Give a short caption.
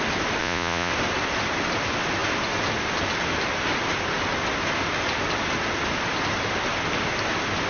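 Steady rain falling: an even, unbroken wash of rain noise at a constant level.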